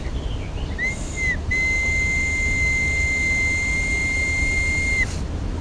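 Homemade willow whistle, made from green willow bark slipped back over a carved wooden plug, being blown: a short trial toot, then one long steady high note that stops abruptly.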